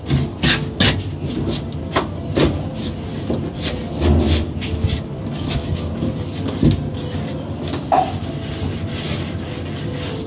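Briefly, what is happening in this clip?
Hand trowel scraping and smoothing cement plaster on a concrete ceiling, with scattered sharp clicks and knocks of the trowel.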